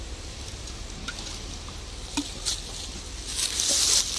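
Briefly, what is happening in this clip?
A knife scraping wax cappings off honeycomb frames into a steel pan, in short spells of scraping. A few sharp metallic clicks and knocks stand out.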